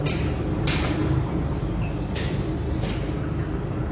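A steady low room hum with four short rustles of a reagent bottle and glass beaker being handled.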